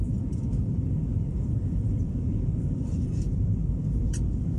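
Steady low rumble of an Airbus A320neo's engines and airflow, heard from inside the passenger cabin as the airliner climbs after takeoff.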